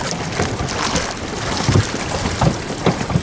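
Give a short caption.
Wind and sea noise aboard a sailboat, with several sharp knocks from work on deck.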